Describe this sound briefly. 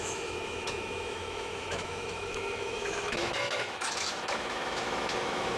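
Electric train machinery of a vintage Sóller railway carriage running with a steady whine of several fixed tones, with sharp metallic clicks and knocks now and then.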